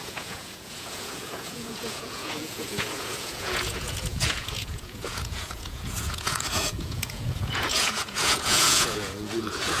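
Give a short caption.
Puff adder's heavy body dragging and scraping over loose sand close to the microphone, an irregular rubbing rustle.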